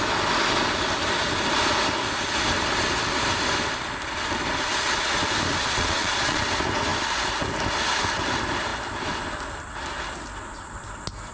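Steady engine noise with a rushing hiss, starting abruptly and easing a little near the end, with a single sharp click shortly before the end.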